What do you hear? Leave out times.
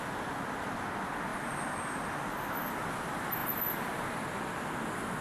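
City road traffic heard from a bicycle: a steady wash of passing cars and tyre noise.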